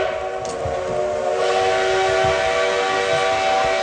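Steam locomotive whistle blowing one long, steady blast of several tones at once, sounded as the train gets ready to leave.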